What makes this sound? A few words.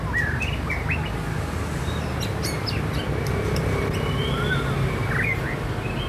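shama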